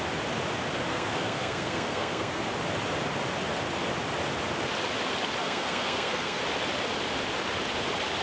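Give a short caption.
Water pouring steadily over the weir at the head of the old Honing Lock into the brick lock chamber: a continuous, unbroken rush of falling water.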